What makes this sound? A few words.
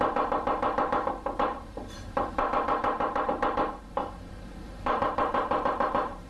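cleaver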